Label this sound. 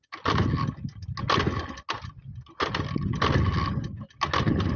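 motorcycle kickstart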